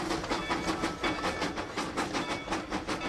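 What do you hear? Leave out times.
Steam-hauled passenger train passing, with a fast, dense clatter of exhaust and wheels on the rails.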